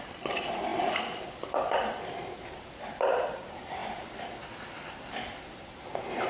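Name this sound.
marking gauge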